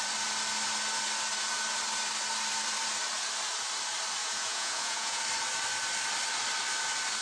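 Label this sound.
hair dryer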